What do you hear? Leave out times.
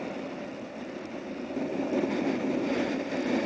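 Hurricane-force wind and rough surf breaking on a rock breakwater.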